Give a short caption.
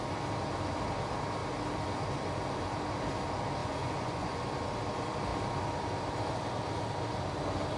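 Ocean Extrusions two-layer blown film extrusion plant running: a steady mechanical rumble from its drive motors, with a constant whine on top.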